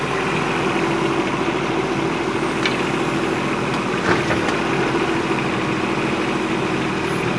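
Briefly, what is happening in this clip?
Bobcat 418 mini excavator's diesel engine running steadily while it digs, its note varying slightly as the hydraulics work, with a couple of sharp knocks.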